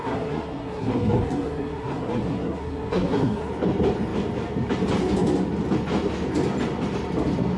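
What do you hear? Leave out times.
Diesel railcar running along the line, heard from inside the car: a steady engine and running drone with the wheels clicking over rail joints.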